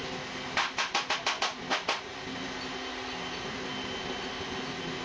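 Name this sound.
hammer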